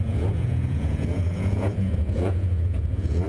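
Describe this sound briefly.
Euro Rod race car's engine heard from inside its cabin, running with a steady low drone and revving up and down again and again.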